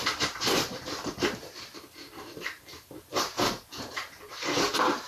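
Fingers scratching and picking at the tape and flap of a cardboard box: a string of short, irregular scratches and taps, a little louder about three and a half seconds in and again near the end.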